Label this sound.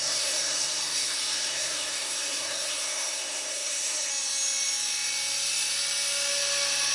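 RC helicopter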